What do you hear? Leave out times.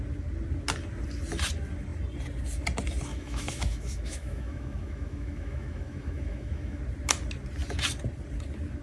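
Stiff paper cards handled by hand: irregular crisp flicks, taps and short slides as cards are picked up, turned and laid down on a wooden table, over a low steady hum.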